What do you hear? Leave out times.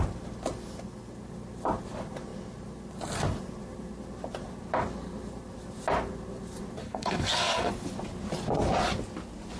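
Chef's knife cutting the skin off a piece of fresh ginger on a cutting board.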